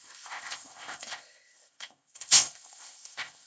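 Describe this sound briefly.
Handling noises: a sheet of paper rustling and being moved about.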